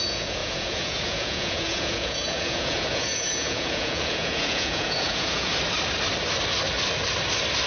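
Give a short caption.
Freight cars of a mixed manifest train rolling past at steady speed across a bridge: a loud, steady rumble of steel wheels on rail with clickety-clack at the joints.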